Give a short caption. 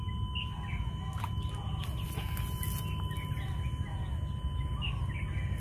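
Small birds chirping in short scattered calls over a steady low outdoor rumble.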